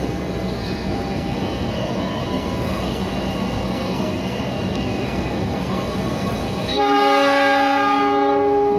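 Diesel-electric locomotive running with a steady low rumble close by; about seven seconds in, its air horn sounds one long chord blast of a little over two seconds.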